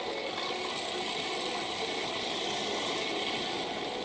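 Steady road and wind noise of a bicycle rolling along, with a faint rattle, heard from a camera mounted on the moving bike; a small click just after the start.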